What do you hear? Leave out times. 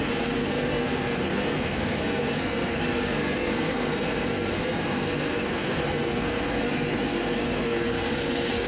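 Class 91 electric locomotive standing with a steady electrical hum.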